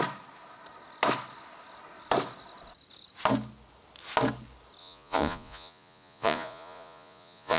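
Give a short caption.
Heavy hammer blows knocking timber pieces of a wooden frame into place.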